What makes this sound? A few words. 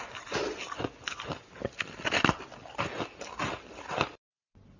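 ice chewing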